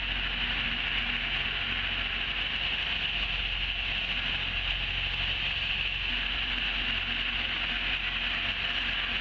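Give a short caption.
Steam locomotive in a station, with a steady hiss of escaping steam over a low rumble.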